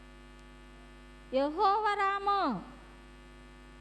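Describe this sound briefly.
Steady electrical mains hum from the microphone and sound system, a constant buzzy drone with many evenly spaced overtones.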